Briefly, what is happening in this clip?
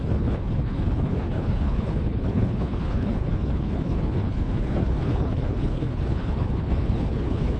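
Steady road noise of a car driving on a city boulevard.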